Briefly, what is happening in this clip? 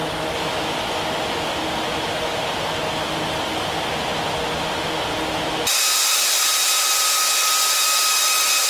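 Wall of Wind hurricane simulator's bank of twelve 700-horsepower fans driving wind at about 95 to 105 mph.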